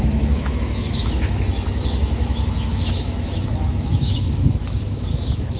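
Small birds chirping, short high chirps repeating every half second or so, over a steady low rumble.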